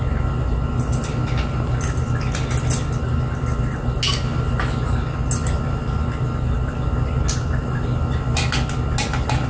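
A cat eating dry food from a plastic pegboard puzzle feeder: scattered small crunches and clicks at irregular intervals, a quick cluster of them near the end, over a low steady hum.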